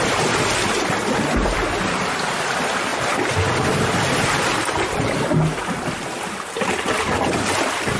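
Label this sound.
ocean waves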